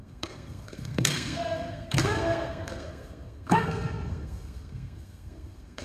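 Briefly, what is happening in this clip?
Naginata sparring.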